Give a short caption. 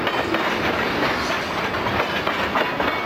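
Freight cars of a passing CSX train rolling by close at hand: a steady noise of steel wheels on rail, with scattered clicks.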